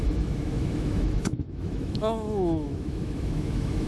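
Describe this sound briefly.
Wind and rain noise.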